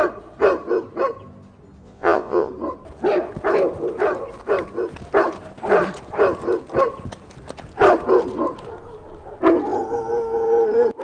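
Recorded dog barking played through a portable loudspeaker as a fake dog: loud barks in quick volleys, with a short pause about one and a half seconds in and a longer drawn-out sound near the end.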